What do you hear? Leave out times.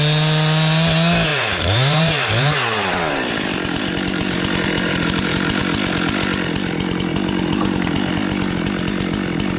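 Stihl MS 261 two-stroke chainsaw cutting into a tree trunk, its engine pitch rising and falling again and again as the chain bites and is eased off.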